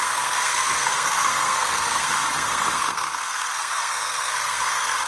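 A 3D-printed RC car chassis driving over asphalt: a steady whirring of its drivetrain and tyres, picked up by a phone mounted on the chassis, easing off slightly about two and a half seconds in.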